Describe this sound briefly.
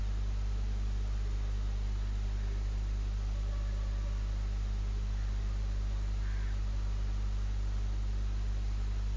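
Steady low electrical hum with an even hiss beneath it: constant background noise in the recording, with no speech.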